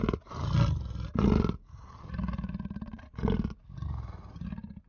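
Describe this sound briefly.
Cheetah growling.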